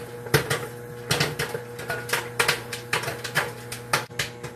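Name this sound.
microwave popcorn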